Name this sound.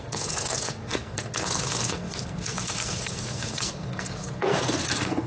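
power tool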